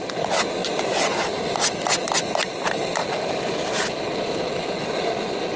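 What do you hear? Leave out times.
Light scraping and clicking of utensils and food against a metal camping pot, in scattered clusters through the first two-thirds, over a steady rushing background noise.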